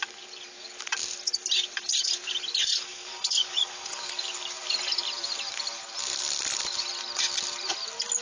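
Aerosol spray-paint can hissing in a series of short bursts as it is swept along the wood, the longest about six seconds in and lasting around a second. A faint steady hum lies underneath.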